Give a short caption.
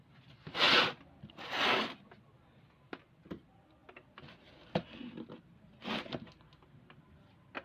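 A cardboard parcel being handled and its packing tape picked at: scattered taps and crinkles.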